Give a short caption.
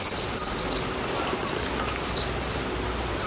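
Forest insects: a steady high-pitched buzz with bursts of rapid chirping pulses over it.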